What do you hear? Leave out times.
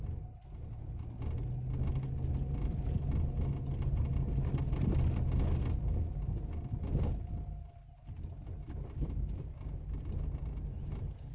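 4x4 vehicle driving over a rough dirt trail: a heavy, steady low engine and drivetrain rumble with constant rattles and small knocks.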